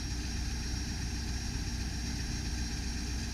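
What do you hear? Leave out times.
Ford F-550 bucket truck's engine idling steadily while its hydraulic boom is lowered.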